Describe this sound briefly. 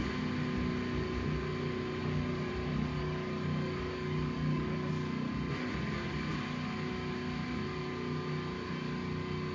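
Heavily distorted electric guitar, a Jackson JS30RR played through a Bugera 333 valve amp head, chugging out metal riffs in a steady, dense wall of sound.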